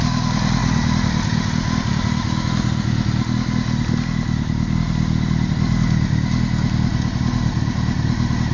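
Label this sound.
motorcycle engine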